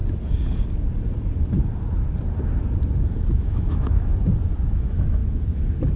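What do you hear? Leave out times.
Wind rumbling on the microphone.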